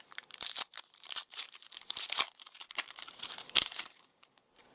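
A trading-card pack's wrapper being torn open and crinkled by hand, a quick run of crackling rustles that stops about four seconds in.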